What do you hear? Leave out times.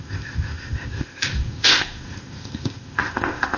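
Wooden toy food pieces and a wooden toy knife being handled on a thin plywood cutting board: a long, irregular series of light clicks and knocks as pieces are set down, picked up and pushed together.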